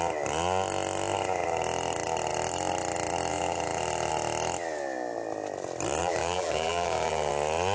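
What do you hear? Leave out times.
Stihl 070 two-stroke chainsaw running, its engine revving up and down again and again as the bar cuts into a dead buri palm log.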